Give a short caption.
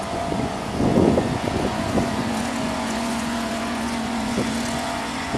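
A steady engine hum.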